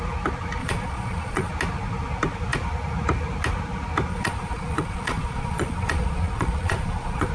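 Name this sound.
button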